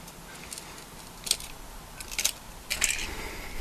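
Utility knife blade cutting through a chainsaw fuel-tank vent line: a few short, crisp clicks and crunches, getting a little louder toward the end.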